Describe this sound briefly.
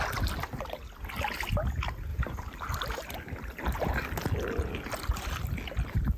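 Kayak paddling.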